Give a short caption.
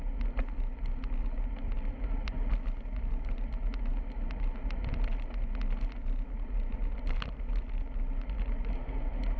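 Riding a bicycle: a steady rush and rumble of wind and road on the microphone, with frequent small rattles and knocks.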